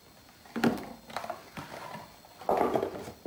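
Handling noise as a black, metal-cornered guitar-case-style watch box is taken out of its cardboard outer box and set on a wooden table: soft rustling and scraping, a sharp knock about two and a half seconds in and a lighter knock a second later.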